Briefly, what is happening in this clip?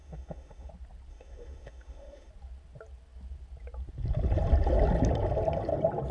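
Underwater scuba breathing.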